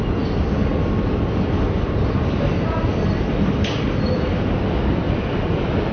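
Steady rumble of an R160B Siemens subway car running on the rails, heard from inside the car, with one sharp click about four seconds in.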